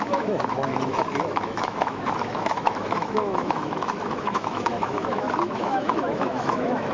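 Hooves of many white Camargue horses walking on a paved street: dense, irregular, overlapping hoofbeats, with crowd voices chattering underneath.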